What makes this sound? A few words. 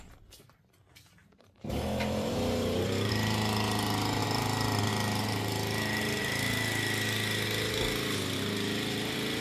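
car engine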